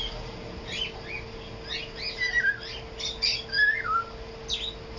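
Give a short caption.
African grey parrot making scattered short whistles that slide up and down in pitch, chirps and sharp clicks.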